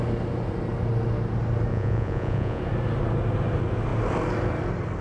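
Steady road-traffic noise from a busy street: a low engine drone under a haze of traffic and tyre noise, with a brief louder swell about four seconds in.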